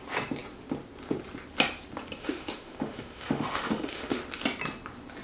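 Hands packing small items into a canvas-and-leather crossbody bag: a string of irregular clicks and taps, with the rustle of the bag, as a plastic earbud case is tucked inside.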